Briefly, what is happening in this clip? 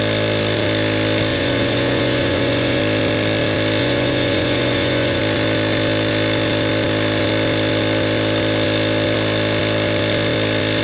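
Koshin Hi-Dels SEV-25F four-stroke engine water pump running steadily while pumping rainwater from one tank to another.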